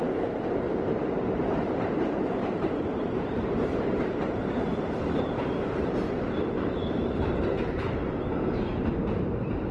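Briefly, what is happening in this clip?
R46 subway train pulling out of the station.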